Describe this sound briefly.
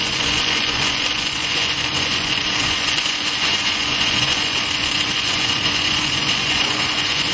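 Welding arc from the torch of an HK-5W oscillating auto welding carriage, sizzling steadily as it lays a bead and throws spatter.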